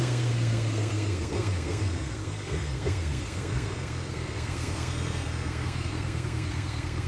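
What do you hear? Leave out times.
Kawasaki Z1000's inline-four engine on its stock exhaust, heard from the rider's seat.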